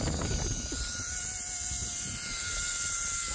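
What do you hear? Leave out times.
Wind rushing over the microphone with a heavy low rumble as a rider speeds down a zip line, with a faint steady whine from the trolley's pulleys running along the steel cable.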